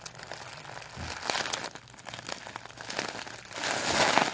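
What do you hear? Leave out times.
Foil (Mylar) balloon crinkling as it is squeezed in the hands while helium is sucked out of it by mouth, in a few noisy bursts.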